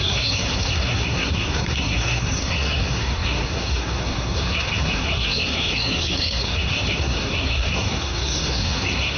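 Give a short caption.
Songbirds singing in woodland.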